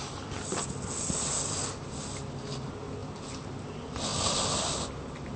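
Young kitten eating wet cat food from a glass saucer: faint chewing and licking clicks, with two breathy, hissing bursts about a second long, one about a second in and another about four seconds in.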